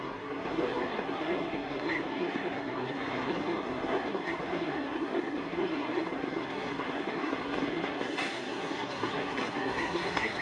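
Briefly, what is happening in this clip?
New York City subway train running slowly around a curve on elevated track.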